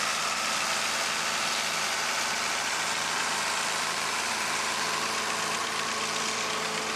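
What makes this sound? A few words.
tractor engine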